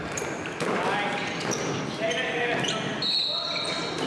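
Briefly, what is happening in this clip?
Dodgeball game in a large, echoing sports hall: players shouting and calling to each other, with foam balls thudding on bodies and the wooden floor.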